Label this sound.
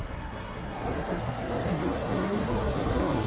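ocean waves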